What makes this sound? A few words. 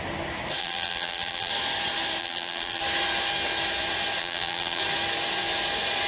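power tool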